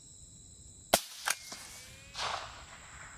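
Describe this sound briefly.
Suppressed hunting rifles fired at feral hogs.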